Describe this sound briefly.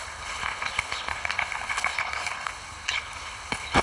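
Several sharp clicks.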